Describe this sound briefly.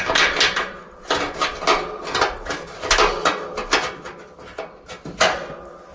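Irregular small metallic clicks and scrapes as a quarter-inch sheet metal screw and a thermal limit switch are handled and fitted by hand against a dryer's sheet-metal housing.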